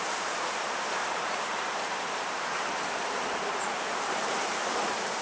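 Steady outdoor background noise: an even hiss at a constant level, with no distinct events.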